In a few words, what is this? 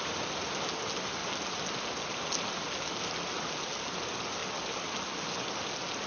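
rain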